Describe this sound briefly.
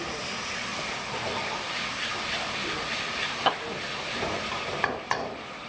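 Sauce sizzling in a hot wok while a steel ladle stirs it, with a steady frying hiss.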